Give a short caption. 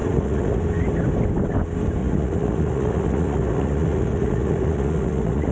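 Suzuki Katana motorcycle engine running at a steady cruising speed, its pitch holding level with no gear changes, under a steady rush of wind and road noise.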